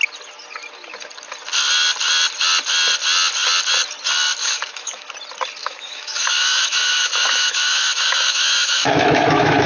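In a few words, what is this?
sewing machine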